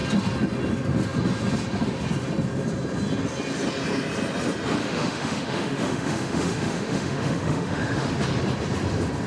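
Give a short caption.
Freight cars of a manifest train rolling past close by: a steady rumble and clatter of steel wheels on the rails, with thin squealing tones from the wheels running through it.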